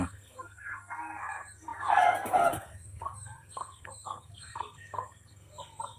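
Animal calls: a brief call at the start, a louder, longer call about one and a half seconds in, then a run of short, quick calls.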